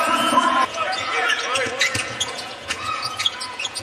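Basketball dribbled on a hardwood court, with repeated bounces and high sneaker squeaks over arena crowd murmur.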